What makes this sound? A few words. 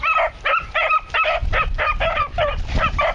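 dog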